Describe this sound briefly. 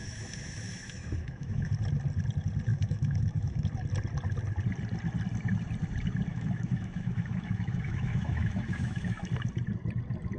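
Scuba diver breathing through a regulator underwater.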